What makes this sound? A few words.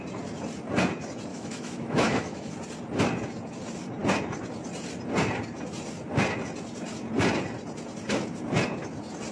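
forging press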